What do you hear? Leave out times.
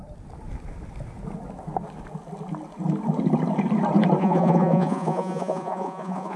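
Scuba regulator bubbles heard underwater through a camera housing.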